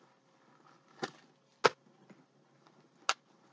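Handling of a bag being emptied: three faint, sharp clicks and taps, a second or so apart, as small items come out of its front pocket.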